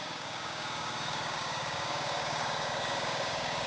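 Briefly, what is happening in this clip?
Yamaha SR125's single-cylinder four-stroke engine running on the stand. The throttle is blipped repeatedly.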